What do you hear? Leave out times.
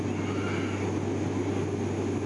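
Cabin drone of an ATR 72-600 turboprop airliner in flight: its Pratt & Whitney PW127 engines and six-blade propellers make a steady low hum over a constant rush of air noise.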